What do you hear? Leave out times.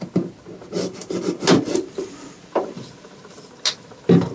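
A small cardboard retail box being handled on a desk and its seal cut with a knife: soft scraping and scratching of cardboard, with scattered sharp clicks and taps.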